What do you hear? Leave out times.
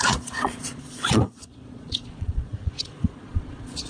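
Clicks and knocks from handling a car's rear cabin fittings.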